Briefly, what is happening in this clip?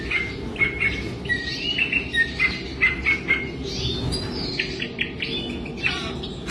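Small songbirds kept in an aviary chirping and twittering, many short calls overlapping in quick succession, over a steady low hum.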